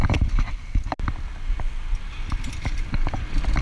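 Mountain bike rolling fast over a rough dirt trail: irregular rattling clicks and knocks from the bike shaking over bumps, over a steady low rumble of tyres and wind, with the clatter densest and loudest near the end.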